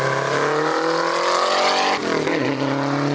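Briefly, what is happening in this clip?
Rally car, a Lancia Delta Integrale, accelerating hard away.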